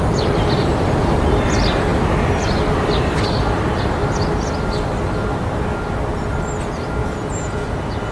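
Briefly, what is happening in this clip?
Outdoor city ambience: a steady low rumble of distant city noise, with small birds chirping here and there.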